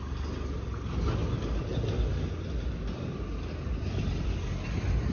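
Farm tractor's diesel engine running steadily as it tows a tall mesh-sided straw trolley away down a dirt road.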